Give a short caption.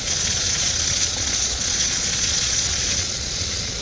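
Surf washing on a sandy beach.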